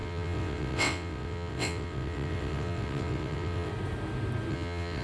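A steady ventilation hum, with two sharp clinks of dishes being handled: one about a second in and a lighter one shortly after, as a plate is set down and a metal dish picked up.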